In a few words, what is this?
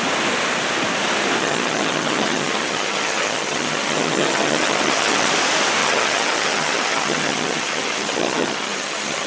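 ocean surf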